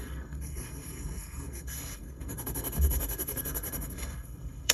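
Graphite aquarelle pencil scratching faintly on sketchbook paper as a line and a wiggle are drawn. About halfway through comes a run of quick back-and-forth hatching strokes. A single sharp tap comes near the end.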